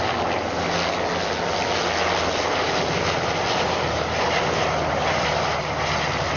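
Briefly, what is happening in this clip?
UH-60J Black Hawk rescue helicopter flying a maneuvering display pass, its main rotor and twin turboshaft engines running at a steady level.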